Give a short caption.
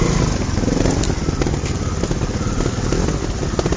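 Trials motorcycle engines running at low speed over rocks, the revs rising and falling in short throttle blips.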